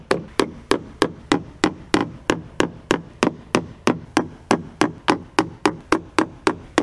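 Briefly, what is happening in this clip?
Hammer striking the wooden roof framing overhead: a few scattered taps.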